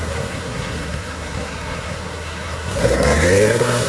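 Off-road 4x4's engine running steadily, then revving up about three seconds in, rising in pitch and getting louder as the mud-tyred front wheel spins and throws dirt.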